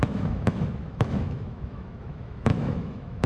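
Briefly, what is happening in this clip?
Aerial firework shells bursting overhead.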